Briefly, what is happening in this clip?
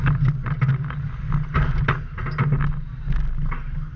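Steel roller coaster train pulling out of the station.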